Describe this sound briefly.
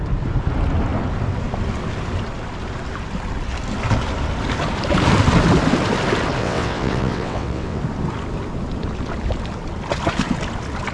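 Small sea waves wash in among breakwater rocks and swirl around a wading man, with wind rumbling on the microphone.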